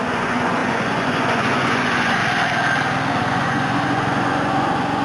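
Small engine running steadily, with a slight swell about two seconds in.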